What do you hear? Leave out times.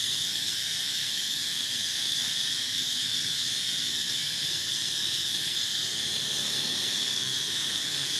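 Steady chorus of insects in the forest: a continuous high-pitched buzzing drone that never lets up.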